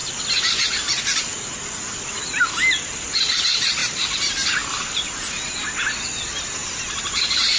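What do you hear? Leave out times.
Birds chirping in short rising calls over a steady high insect drone.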